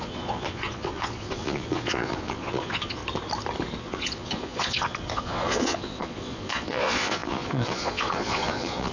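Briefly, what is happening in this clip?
Close-miked biting and chewing of an Amul pistachio kulfi ice-cream bar: irregular short clicks and mouth sounds with quiet gaps between them.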